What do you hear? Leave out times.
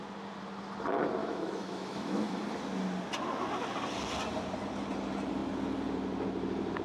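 Car engines idling steadily, with several sharp knocks of car doors being shut.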